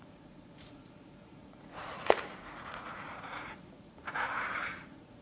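A strip of cardboard scraping excess shaving cream off a sheet of paper in two strokes, with a sharp tap during the first stroke.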